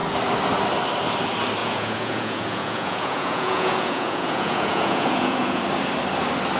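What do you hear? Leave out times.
Road traffic: engines of trucks and cars driving past, a steady noise of passing vehicles.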